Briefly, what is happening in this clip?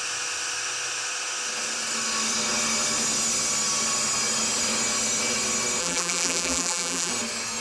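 Angle grinder with a cut-off disc spinning up and cutting 3/16-inch steel plate.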